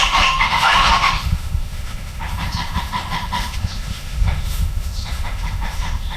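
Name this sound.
poultry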